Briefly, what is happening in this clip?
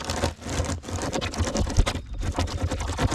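Hand chainsaw chain strung on a bent green sapling as a bow saw, cutting into a log: a dense rattling rasp of the chain's teeth in the wood, in repeated back-and-forth strokes.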